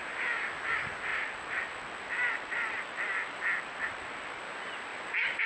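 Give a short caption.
Ducks quacking: a soft, scattered run of quacks.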